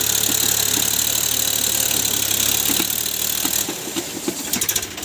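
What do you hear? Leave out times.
Powertrac Euro 50 tractor's three-cylinder diesel engine running steadily, hauling a sand-loaded trailer off soft ground onto the road.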